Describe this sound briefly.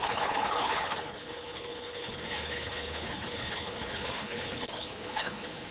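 CNC angle steel drilling machine running with a steady hum.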